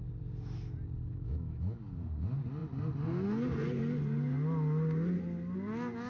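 Ski-Doo Backcountry X-RS snowmobile engine running at a low steady speed, then revving up hard about two and a half seconds in as the sled pulls away. It holds high revs for a couple of seconds, then drops away near the end.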